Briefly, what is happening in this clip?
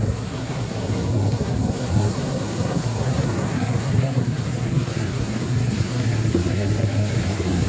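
Surf breaking steadily on a sandy beach, with wind buffeting the microphone as a low rumble throughout.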